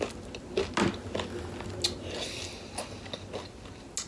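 A person chewing tortilla chips with spinach artichoke dip: a few sharp crunches and mouth clicks, spaced about a second apart, the loudest about a second in.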